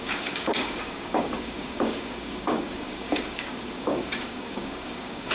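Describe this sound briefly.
Footsteps on a hard floor.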